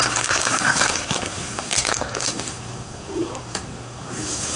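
A baseball card being slid into a thin plastic soft sleeve: plastic crinkling for the first second and a half, then a few sharp clicks, the loudest about two seconds in, before it goes quiet.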